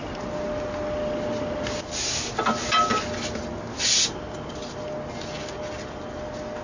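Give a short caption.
Cast-iron sole of a Stanley Bailey No. 7 hand plane being pushed back and forth on 220-grit sandpaper over glass, wetted with Windex.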